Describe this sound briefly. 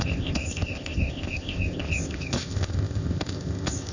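Wood fire crackling and popping in a small metal box stove, sharp irregular snaps over a steady low rumble.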